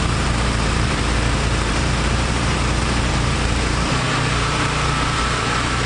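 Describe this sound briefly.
Trailer-mounted pressure washer and wastewater vacuum recovery engines running steadily.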